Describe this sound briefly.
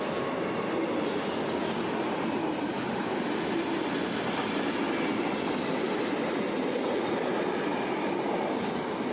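Intermodal freight train of pocket wagons carrying lorry trailers rolling past close by: a steady loud rumble of wheels on rail with repeated clickety-clack over the rail joints.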